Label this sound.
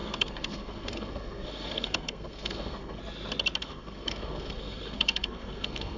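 mechanism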